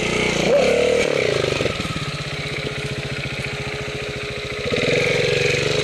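Trials motorcycle engine idling with a steady, rapid putter, getting louder about five seconds in. A brief louder sound comes about half a second in.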